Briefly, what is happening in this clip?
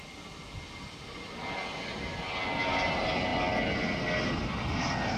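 Airbus A320-family twin-jet airliner taking off.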